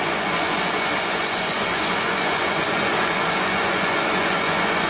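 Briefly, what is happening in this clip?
Hoover WindTunnel U6630 bagless upright vacuum cleaner running steadily with suction through its hose: a rush of air with a steady high whine over it.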